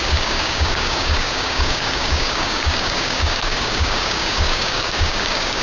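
Steady patter of rain falling on the surface of a creek, with a soft low thump recurring about twice a second underneath.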